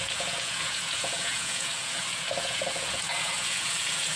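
Ground pork frying in a wok with a steady sizzle as the water it releases cooks off. A metal spatula clicks lightly against the wok a few times.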